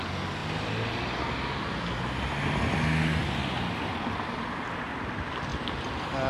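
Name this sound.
car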